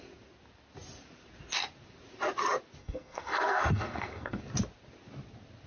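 Craft-table handling sounds: a sharp tap about one and a half seconds in as a small plastic paint cap is set down on the table, then a scraping rub as the stencilled board is slid and turned on the tabletop, ending in another tap.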